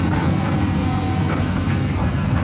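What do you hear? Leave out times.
Caterpillar crawler excavator's diesel engine running steadily under working load, with scattered clanks and knocks of the bucket against rock.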